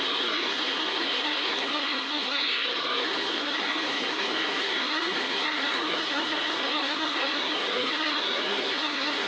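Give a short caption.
Hoover Senior upright vacuum cleaner switched on and running through its tool hose, the nozzle sucking dust off a cloth vacuum bag.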